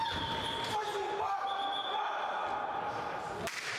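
Sounds of a futsal game in a large sports hall: long, drawn-out high calls or shoe squeaks over the hall's background noise, and one sharp thud of the ball near the end.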